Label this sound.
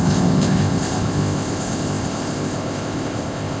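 cookware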